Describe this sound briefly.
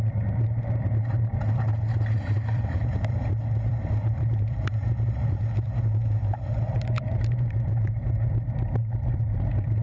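Steady low rumble of wind and road vibration on a handlebar-mounted GoPro Hero 2 in its housing as a bicycle rides over wet pavement.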